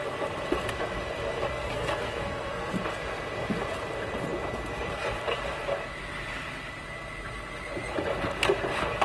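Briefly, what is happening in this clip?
Running noise inside a limited express electric train, played back sped up.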